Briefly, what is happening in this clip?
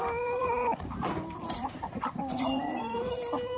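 Sheep being hand-milked, milk squirting in short spurts into a glass jar.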